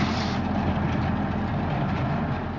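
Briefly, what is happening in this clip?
Lamborghini R603 tractor's diesel engine running steadily as it pulls a working small square baler through windrowed hay.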